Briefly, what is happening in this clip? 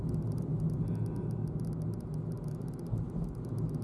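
A car's engine and tyre noise heard from inside the cabin while driving a winding road.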